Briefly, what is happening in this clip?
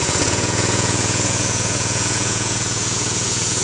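Harbor Freight Predator 212cc single-cylinder engine running steadily while driving a military air compressor's pump, with a steady high hiss on top. Its note shifts a few times during the run.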